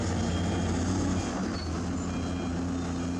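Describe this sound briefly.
Heavy earthmoving machinery working: the large diesel engine of a Zoomlion ZE490EK-10 ripper excavator running under load, with a backup alarm beeping on and off.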